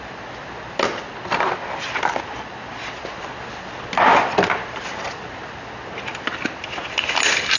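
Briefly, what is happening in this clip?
Sparse clicks and light knocks of hands handling a tape measure and a bamboo rod section on a wooden workbench, with a quiet room hiss underneath. There are about a dozen short impacts.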